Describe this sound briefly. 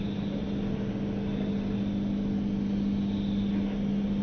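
Steady low drone of diesel demolition machinery running below, muffled by distance, with a faint high whine above it.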